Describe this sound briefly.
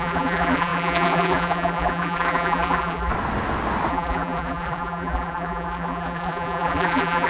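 Highway traffic.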